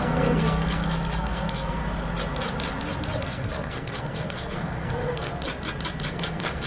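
A small hand tool scraping and picking at the edge of a mobile phone's circuit board, where the LCD is being removed: a fast run of small scratchy ticks, quickest in the second half.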